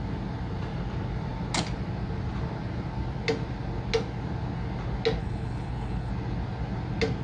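Five sharp clicks at uneven intervals while the HP 70340A signal generator's output amplitude is being stepped up, over the steady hum of test-equipment cooling fans.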